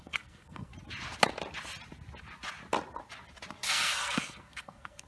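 Tennis rally: sharp pops of racket on ball, the loudest about a second in and another about two and a half seconds in, among lighter shoe taps. About three and a half seconds in comes a half-second gritty scrape as a player lunges and slides on the sand-filled artificial grass court.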